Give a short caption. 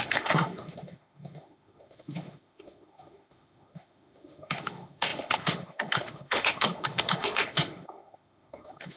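Computer keyboard typing in three bursts.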